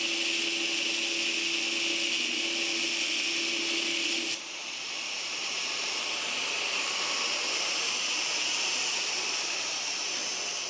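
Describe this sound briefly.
Knife-making belt grinder running at full speed with steel pressed against the belt.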